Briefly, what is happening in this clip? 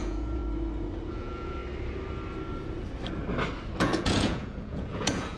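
Chain ratchet binder on a flatbed load chain being cranked tight.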